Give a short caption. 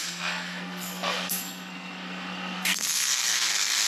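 MIG welding on steel: the arc crackles and sizzles in a run of short and longer bursts, starting and stopping as the torch is triggered, while steel tubing is tack- and stitch-welded to a truck frame rail.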